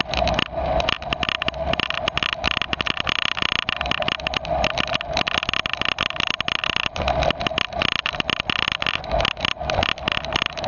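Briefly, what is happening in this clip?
Constant rattling and clattering from a bicycle-mounted camera jolting over a rough, sandy dirt trail, mixed with tyre and riding noise.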